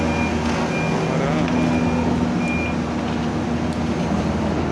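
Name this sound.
construction machinery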